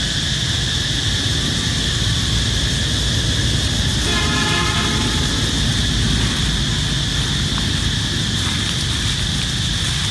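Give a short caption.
Steady, high insect drone over a low rumble.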